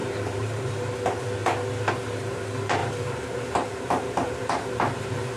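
Chalk tapping and scraping on a chalkboard wall as letters are written: a string of about nine sharp, irregular taps, with a steady hum underneath.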